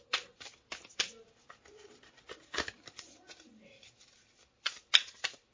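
A deck of oracle cards being shuffled by hand, the cards slapping together in sharp clicks. The clicks come in quick runs at the start and near the end, with only a stray one in between.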